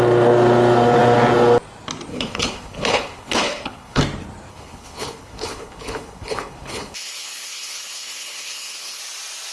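Salvaged drain-cleaner electric motor running steadily, belt-driving a kitchen mixer's gearbox and armature on a test stand, as a quick test of the setup; it stops abruptly about one and a half seconds in. Then come a series of sharp clicks and knocks as the metal mixer gearbox is handled, followed by a faint hiss.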